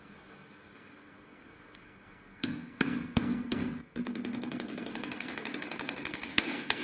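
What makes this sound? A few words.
drill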